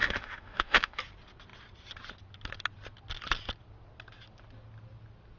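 A die being shaken and rolled: a run of sharp clicks and rattles over about four seconds, loudest about half a second in, then quiet.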